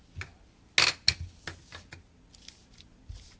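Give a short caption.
Cards and small card stands being handled and cleared off a table: a scattering of short clicks and taps.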